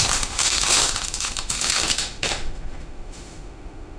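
Foil wrapper of a trading-card pack crinkling as it is torn open by hand, with a dense crackle for the first two seconds or so, then fading to light rustling as the cards are drawn out.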